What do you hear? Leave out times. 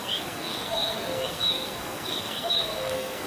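Bird chirps in a forest, short repeated calls over a steady high-pitched tone.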